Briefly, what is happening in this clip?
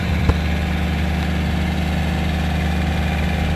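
Tractor's diesel engine running under load while it drags a rotary bund-forming implement through wet paddy mud.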